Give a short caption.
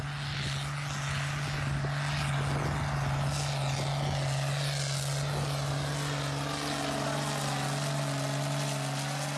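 Ford farm tractor's diesel engine pulling hard under heavy load up a hill, a loud steady drone.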